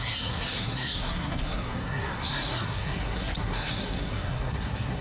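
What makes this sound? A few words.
animal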